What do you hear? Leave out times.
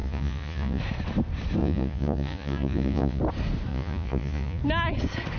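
Hoofbeats and movement of a ridden horse, with a heavy rumble on the microphone and voices in the background.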